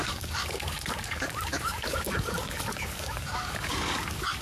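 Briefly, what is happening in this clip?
Animal calls.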